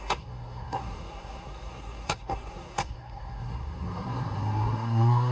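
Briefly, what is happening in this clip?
Cessna 172M's electric starter motor whirring with the key held at start, with sharp clicks now and then.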